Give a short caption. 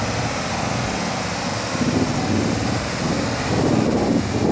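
Waterfall rushing steadily down a rocky gorge.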